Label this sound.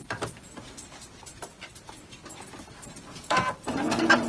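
sewing machine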